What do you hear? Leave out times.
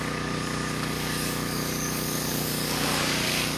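Electric RC helicopter (Align T-Rex 450 XL CDE) in flight: a steady whine from its rotor and motor.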